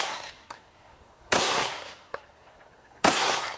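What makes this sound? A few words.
pistol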